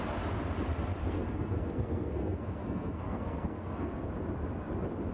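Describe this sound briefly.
Boeing 717 jet airliner passing close on landing approach.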